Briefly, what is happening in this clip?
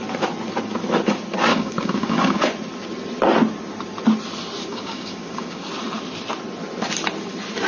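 Unboxing handling noise: a cardboard gift box and its packaging sliding, rubbing and crinkling, with scattered light clicks and knocks as a metal keyring and a pen are handled.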